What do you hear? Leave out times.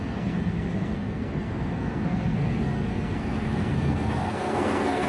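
NJ Transit MultiLevel bilevel commuter coaches rolling past a station platform: a steady rumble of steel wheels on the rails.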